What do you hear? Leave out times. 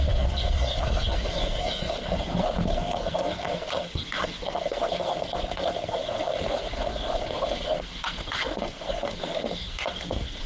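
Wooden chopsticks stirring hulled mung beans and water in an aluminium pot.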